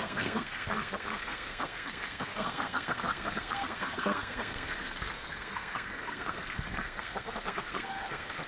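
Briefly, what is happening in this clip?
A flock of domestic ducks, mostly white Pekins, quacking busily.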